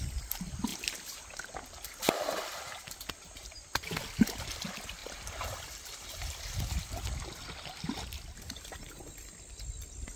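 Shallow river water splashing and trickling as a wet cast net is hauled up and water streams off it, with uneven low rumbling gusts coming and going.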